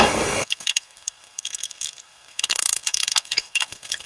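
A quick cluster of faint small clicks and scrapes about three seconds in, from handling tools and wood on a workbench.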